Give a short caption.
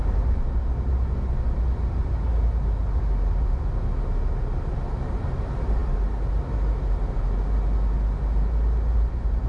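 Steady low rumble of a car driving through city traffic, engine and tyre noise.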